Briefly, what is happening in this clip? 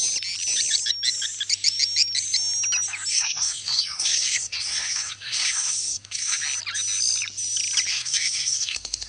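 Edible-nest swiftlet calls: a dense, steady run of high twittering chirps with whistled notes.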